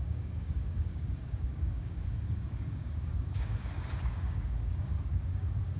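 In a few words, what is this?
cast net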